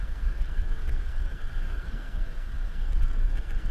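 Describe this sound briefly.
Wind rumbling and buffeting on the microphone, with a faint steady high-pitched drone underneath.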